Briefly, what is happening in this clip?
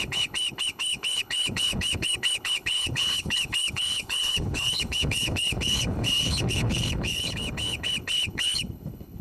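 Juvenile osprey squealing.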